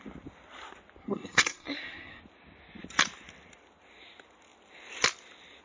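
A pole striking crusted ice and snow three times, about every second and a half, each a sharp knock breaking up the ice, with crunching in between.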